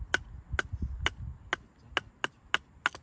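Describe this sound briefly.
Wood being chopped.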